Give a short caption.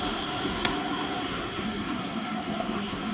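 Adicomp WIND 5-500 rotary screw air compressor on a 500 l receiver tank running with a steady hum and several constant tones.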